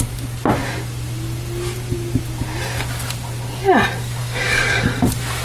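A single sharp tap about half a second in as the acrylic soap stamp is pressed onto a soft bar of castile soap, then soft handling rustle, over a steady low hum.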